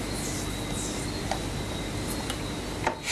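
A run of soft rubbing or swishing sounds over a steady background hiss, then a single click about one and a half seconds in and a louder, short rustle near the end.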